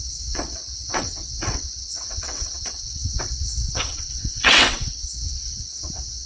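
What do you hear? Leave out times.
Steady high-pitched insect chorus.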